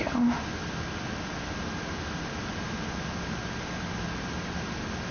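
A brief, soft murmur in a woman's voice with a small click right at the start, then only faint steady room hiss.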